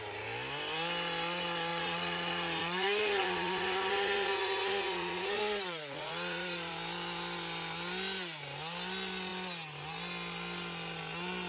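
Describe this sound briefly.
Husqvarna two-stroke chainsaw carving into a log.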